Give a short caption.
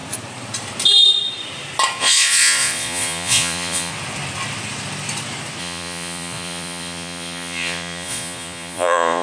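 Street noise: a steady low hum.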